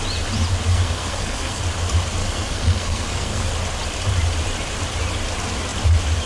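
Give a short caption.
Steady outdoor background hiss like running water, with irregular low rumbling gusts.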